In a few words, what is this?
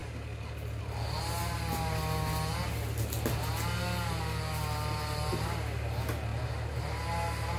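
engine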